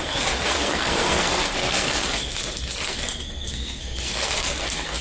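Plastic packaging crinkling and rustling as a garment's clear plastic bag is pulled open and handled among poly mailers.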